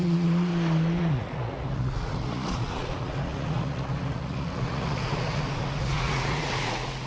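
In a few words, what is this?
ocean waves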